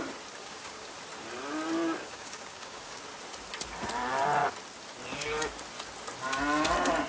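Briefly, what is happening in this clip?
Cows mooing.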